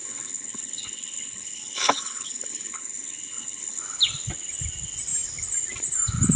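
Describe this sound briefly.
Steady high-pitched drone of insects.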